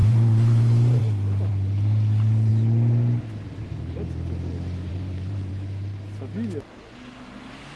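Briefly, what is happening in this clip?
Historic rally car engines.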